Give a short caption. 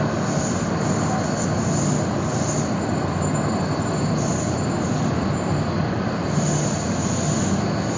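Steady background hiss and rumble of open-air ambience.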